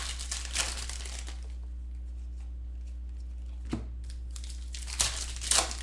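Clear plastic wrapper of a football trading card pack being torn open and crinkled by hand, in rustling bursts near the start and again near the end, with a single tap about four seconds in, over a steady low hum.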